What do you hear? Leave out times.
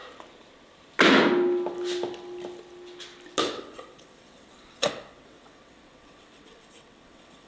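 A knife chopping through a whole raw chicken onto a wooden chopping block.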